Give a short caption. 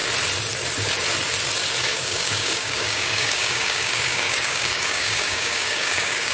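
Chicken pieces sizzling steadily in oil in a non-stick wok, stirred now and then with a silicone spatula. The water the chicken released is cooking off as it fries down toward browning.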